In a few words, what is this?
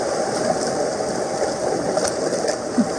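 sea water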